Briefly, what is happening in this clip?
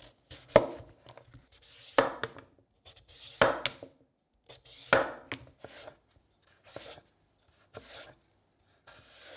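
Chef's knife cutting through raw peeled sweet potato and striking a plastic cutting board, one cut at a time.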